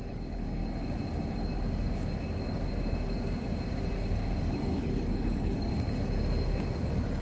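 Diesel locomotive engine running with a steady low rumble and a constant hum, growing slightly louder as the train starts to move.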